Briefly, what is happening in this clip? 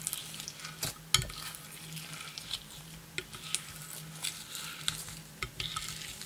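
Clear slime laden with loose glitter and sequins being folded and kneaded by hand in a glass dish: wet squishing with irregular crackling clicks.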